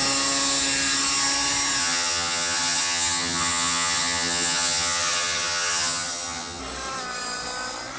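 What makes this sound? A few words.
RC helicopter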